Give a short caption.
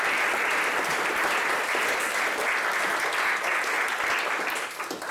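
Audience applauding.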